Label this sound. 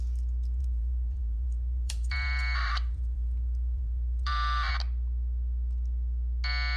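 packet radio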